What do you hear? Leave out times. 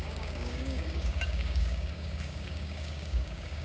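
Gas stove burner running under a pot of simmering curry: a steady low rumble with irregular bumps, and faint voices in the background.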